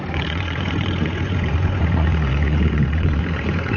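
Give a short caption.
Caterpillar D2's four-cylinder diesel engine running steadily as the crawler works, pulling a moldboard plow.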